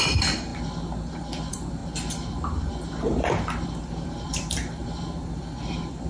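A plastic measuring cup used as a scoop clacking against a glass bowl and a stainless steel stockpot, with soup splashing as it is scooped and poured. There are two sharp knocks just after the start, another about three seconds in, and a few fainter clicks.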